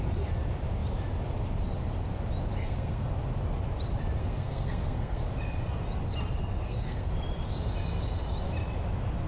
Manning Rd SW, Marietta, GA, USA - Laurel Park - Pond
One of the ponds at Laurel Park. The recorder was placed on a picnic table to capture the soundscape of the surrounding area. Birds, park visitors, children playing, traffic, people walking around the pond, and noises from the nearby houses can all be heard. The water in the pond is still and produces no sound of its own.
[Tascam Dr-100mkiii & Primo EM272 omni mics]